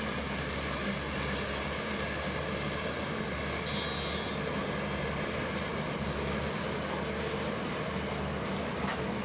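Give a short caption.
Diesel engines of excavators and demolition machinery running steadily on a demolition site, a continuous engine hum with a few faint knocks.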